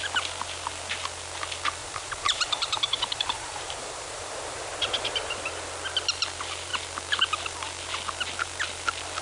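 Prairie dogs chirping: short, high calls given in quick series, in several bouts.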